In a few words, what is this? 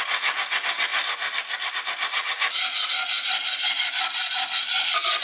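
wire brush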